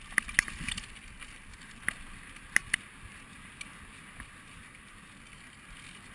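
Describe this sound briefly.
Mountain bike riding fast down a rough dirt trail: tyre noise on dirt with frequent irregular knocks and rattles as the bike hits bumps.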